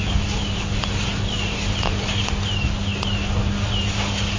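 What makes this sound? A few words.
bird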